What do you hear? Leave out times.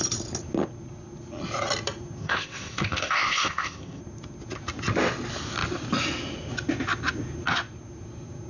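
American Series 1100 padlock being taken apart by hand: irregular metallic clicks and clinks, with a few short scrapes, as the lock body and its brass cylinder are worked and knocked against the tray.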